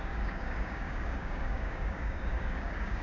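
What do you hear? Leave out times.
Steady wind and sea noise with a heavy, unbroken low rumble of wind buffeting the microphone.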